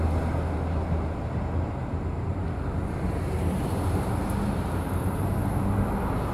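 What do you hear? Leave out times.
Steady highway traffic: cars and lorries passing at speed, with tyre and engine noise.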